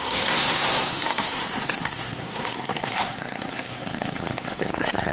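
Domestic cats purring: a mother cat and her older kittens pressed together, giving a close, continuous purr. There is one short sharp click about three seconds in.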